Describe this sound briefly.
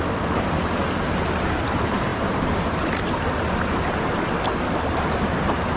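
Creek water running over a rocky riffle: a steady rushing.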